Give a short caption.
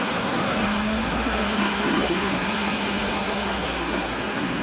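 Avia trial truck's diesel engine working hard over steep off-road ground.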